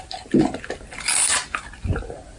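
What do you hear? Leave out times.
German Shepherd dog chewing and crunching food in irregular bursts of crunches and mouth sounds.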